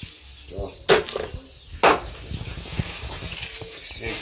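Machete chopping raw pork on a wooden chopping block: two sharp chops about a second apart.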